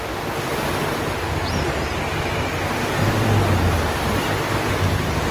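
Small waves breaking and washing up on a sandy beach, with wind rumbling on the microphone; the low rumble swells for about a second near the middle.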